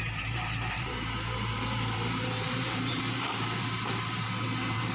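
Hitachi Zaxis hydraulic excavator's diesel engine running steadily while it digs river mud, with one brief sharp knock about three and a half seconds in.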